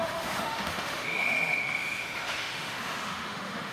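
A referee's whistle blown once, one steady high note lasting a little over a second, starting about a second in, over the noise of the rink with voices calling.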